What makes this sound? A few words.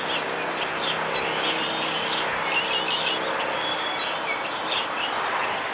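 birds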